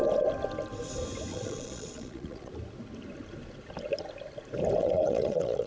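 Scuba diver breathing through a regulator underwater: a hissing inhalation lasting about a second, then a lull, then a rumbling gush of exhaled bubbles near the end. Heard through a camera's waterproof housing.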